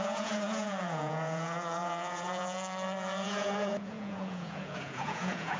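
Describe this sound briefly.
Lada rally car's four-cylinder engine running at full throttle on a rally stage. Its pitch climbs and drops sharply several times as it changes gear and lifts for the corner.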